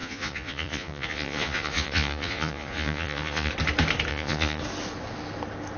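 Fast typing on a computer keyboard: a dense, irregular run of keystrokes that stops about four and a half seconds in.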